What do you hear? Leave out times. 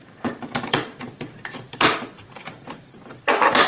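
Plastic palm-rest cover of a Sony Vaio VGN-N38E laptop pressed down along its edges, its clips snapping into place in a series of about ten sharp clicks at irregular intervals.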